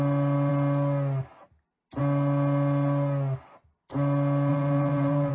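The vocoder excitation board's oscillator playing a steady low buzzing tone through a speaker, three times in a row for under two seconds each. Each time the battery power is pulled the tone sags slightly in pitch and dies within a moment, the board's capacitors keeping it running briefly before it restarts.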